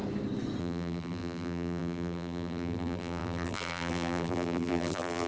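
A low steady hum, then two scraping, rustling noises near the end, the second one louder.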